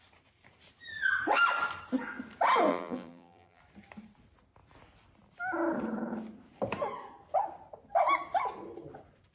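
Three-week-old Labradoodle puppies yipping and giving small high-pitched barks, two loud ones early on and a run of shorter yips near the end, with a lower whine in between.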